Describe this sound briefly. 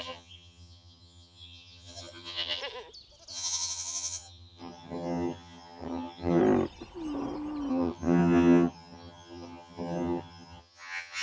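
A run of animal calls.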